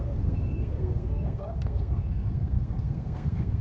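Steady wind rumble buffeting the microphone, with faint voices in the distance, too far off to make out words.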